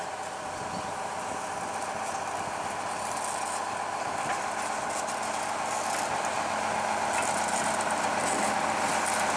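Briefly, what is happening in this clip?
Diesel shunting locomotive M231's engine running as it moves slowly toward and alongside the listener, growing steadily louder as it draws near.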